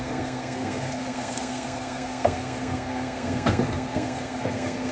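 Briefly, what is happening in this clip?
Eggs sizzling in a cast-iron skillet while a wooden spatula stirs them, scraping and knocking against the pan now and then, over a steady hum.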